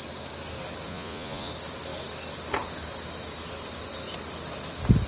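A cricket trilling steadily and high-pitched throughout, with a faint tap and a soft low thump about five seconds in as the watermelon wedges are handled on the plastic tray.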